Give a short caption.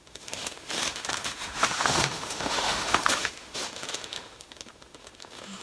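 Clear plastic bags crinkling and rustling as they are handled.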